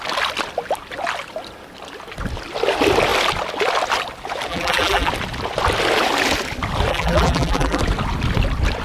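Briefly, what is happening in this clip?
Water sloshing and splashing around a person's waders as he wades through waist-deep sea water, swelling and fading unevenly with his strides.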